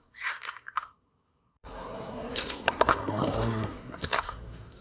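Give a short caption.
Car tyres rolling over and crushing objects in a series of short clips.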